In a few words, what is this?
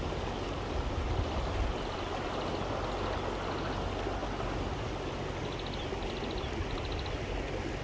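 river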